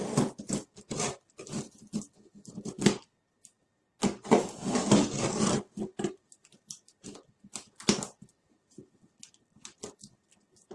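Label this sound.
packaging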